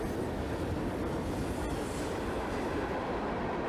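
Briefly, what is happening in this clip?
Norfolk Southern freight train rolling past on the near track.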